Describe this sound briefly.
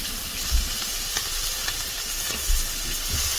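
Diced onions sizzling in hot oil in a stainless steel frying pan: a steady frying hiss with a few faint pops.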